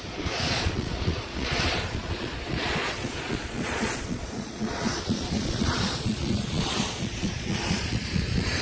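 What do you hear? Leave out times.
Saxon VI K narrow-gauge steam locomotive pulling away with steam blowing from its cylinders.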